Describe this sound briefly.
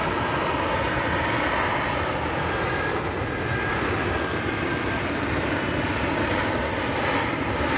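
F-35B's F135 jet engine running in vertical-lift mode with the lift fan engaged: a loud, steady jet roar.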